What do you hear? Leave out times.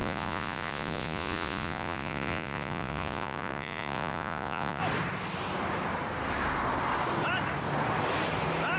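Freeway traffic: a steady rush of cars speeding past, with short shouted calls breaking in now and then.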